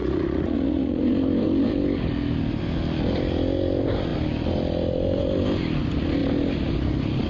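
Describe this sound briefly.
2018 Kawasaki KX450F's single-cylinder four-stroke engine running under load, its pitch rising and falling repeatedly with the throttle.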